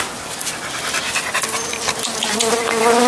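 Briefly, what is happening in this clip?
Dogs panting and sniffing, with scattered short clicks.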